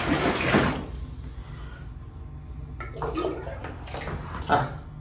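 Clear limewater poured from a metal pot into a plastic basin of cut pumpkin pieces, a splashing pour for about the first second, followed by a few fainter short splashes and knocks.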